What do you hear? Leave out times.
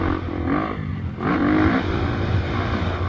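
KTM EXC-F 250 four-stroke single-cylinder dirt bike engine being ridden hard, its pitch climbing again and again as it revs up through the gears and falling back between pulls.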